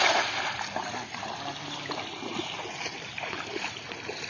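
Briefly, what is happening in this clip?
Shallow muddy floodwater sloshing and trickling around the legs of people wading through it.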